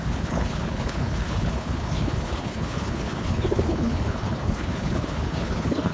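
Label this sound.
pigeon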